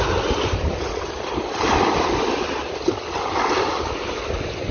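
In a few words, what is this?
ocean waves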